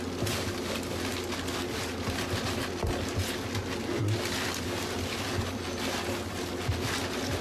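Hands kneading bread dough on a floured countertop: soft pressing and rubbing, with a sharp knock about three seconds in and a couple of lighter thumps, over a low steady hum.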